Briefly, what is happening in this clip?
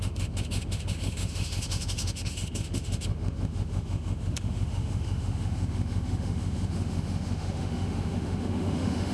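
1985 Oldsmobile Cutlass engine idling steadily, still cold from a start at about 10 degrees, with a fast even pulse.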